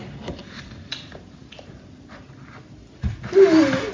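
Mostly quiet room with a few faint clicks of plastic forks as children start eating cake, a soft thump a little after three seconds, then a short falling vocal sound from a child near the end.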